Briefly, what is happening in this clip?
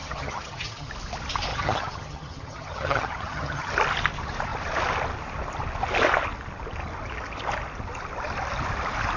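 Shallow rocky stream rushing and gurgling over stones, a steady wash of water with uneven surges.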